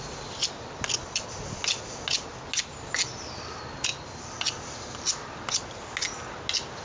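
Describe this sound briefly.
Knife whittling a wooden stick.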